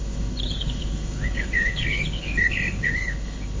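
European robin singing faintly: a few high chirps, then a short warbling phrase, over a steady low hum.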